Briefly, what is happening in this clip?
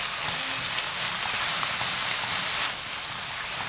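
Ground beef, onion and tomato sizzling steadily in a frying pan while a wooden spoon stirs and scrapes through the mince, with small crackles.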